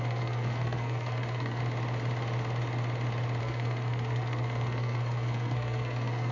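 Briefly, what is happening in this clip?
8mm film projector running: a steady mechanical whirr over a strong, constant low hum.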